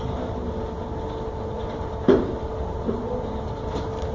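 Steady electrical hum with a few light clicks and one sharper knock about two seconds in.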